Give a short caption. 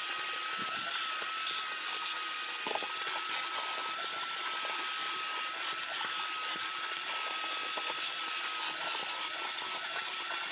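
Vacuum cleaner running steadily with its hose nozzle working over the bottom of a grill's firebox.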